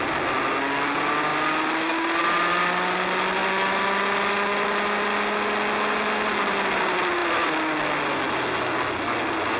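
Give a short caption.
Cadet kart engine heard from on board at racing speed.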